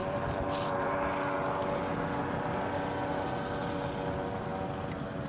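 Steady drone of a small aircraft engine running at a constant speed, with a few faint high clicks about a half and two and a half seconds in.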